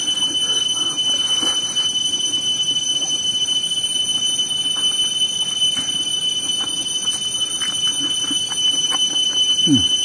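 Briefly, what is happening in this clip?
A person eating rice and meat with the hand: faint chewing, lip-smacking and mouth clicks, over a steady high-pitched whine.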